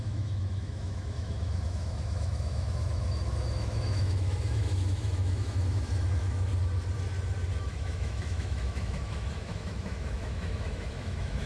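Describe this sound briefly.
Norfolk Southern diesel freight train passing.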